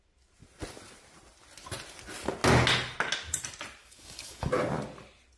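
Rustling and knocking of hands handling a tool at the tire, the loudest a heavy thump about two and a half seconds in, with another knock near the end.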